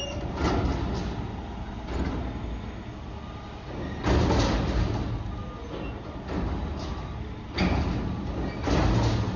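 Freightliner Pak-Mor side-loader garbage truck dumping a commercial dumpster into its hopper: the engine runs steadily while several loud crashes ring out as the lifted container is banged and shaken and trash falls out of it.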